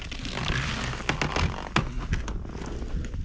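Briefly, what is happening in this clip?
Socket ratchet clicking in short runs, with metal knocks, as the nuts holding a snowmobile's ski runners (carbide wear bars) are worked loose to replace runners that have worn through.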